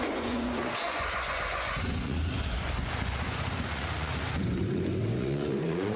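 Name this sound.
engine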